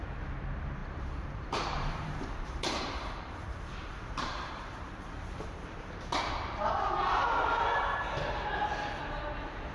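Tennis rally on an indoor court: four sharp pops of the ball off racquets, roughly one to two seconds apart, echoing in the large hall. A short burst of voices follows the last hit.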